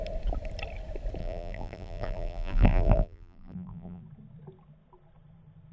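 Muffled underwater water noise picked up by a GoPro in its waterproof housing: a sloshing hiss with small clicks and a louder rush about two and a half seconds in, then an abrupt drop to a faint, dull hum.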